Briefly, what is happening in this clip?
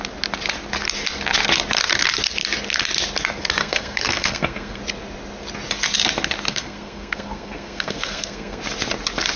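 Small glossy vehicle stickers being peeled off their backing sheet and handled by fingers.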